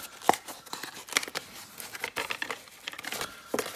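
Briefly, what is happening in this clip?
Plastic wrapping crinkling and tearing as a 3x3x15 puzzle cube is unwrapped by hand.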